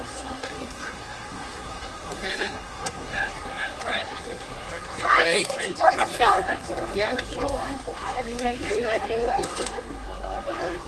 Wick Lane, London Borough of Tower Hamlets, UK - walk along canel, under bridge, Wick Lane
Greater London, UK, 14 March 2012